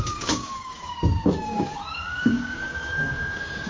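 A wailing siren, faint, its pitch sliding slowly down, then jumping up and rising again about halfway through. Several knocks and thumps sound over it, the loudest about one and a half seconds in.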